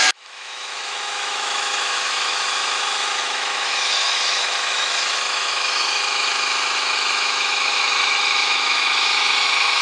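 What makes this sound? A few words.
leaf blower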